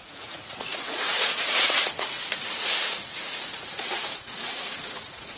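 Soft rustling and handling noise from a hand-held camera being carried and swung around, swelling for a couple of seconds about half a second in, with a few faint taps.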